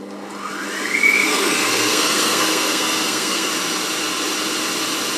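Stand mixer's motor starting up, its whine rising in pitch over about a second and a half, then running steadily at speed while whisking cubed butter in the steel bowl.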